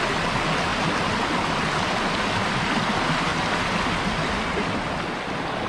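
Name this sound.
stream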